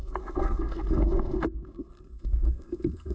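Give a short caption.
Muffled water sound picked up by a camera held underwater.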